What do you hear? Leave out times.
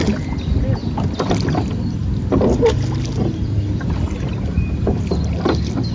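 Rowboat being rowed: wooden oars working in their oarlocks and dipping into the water, with irregular knocks and clunks over a low steady rumble.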